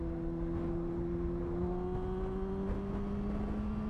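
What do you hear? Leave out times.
Yamaha FZ6 inline-four motorcycle engine pulling steadily at road speed, its pitch slowly climbing and easing with the throttle.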